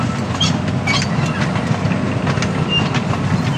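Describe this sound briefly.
Loaded cane bins of a narrow-gauge sugar cane train rolling past at steady speed: a continuous low rumble with many sharp clicks and clanks from the wheels and couplings.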